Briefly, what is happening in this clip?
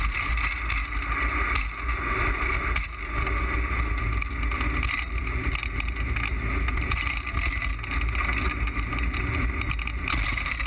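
Nostalgia top fuel dragster's supercharged engine, heard close up from the car's own chassis on a short test pass. It runs hard.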